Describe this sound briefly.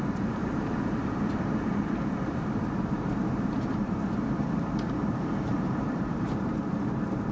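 Steady road and engine noise of a moving car heard from inside its cabin, tyres rolling and engine running at road speed.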